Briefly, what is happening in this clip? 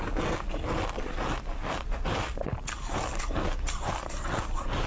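Close-miked crunching and chewing of a block of green frozen milk ice, a rapid, continuous stream of sharp crackling bites.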